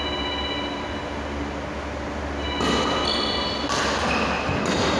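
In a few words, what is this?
badminton racket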